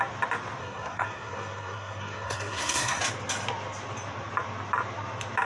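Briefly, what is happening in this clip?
A metal spoon clinking and scraping against a metal madeleine pan as thick batter is spooned into the shell moulds: light clinks in scattered clusters.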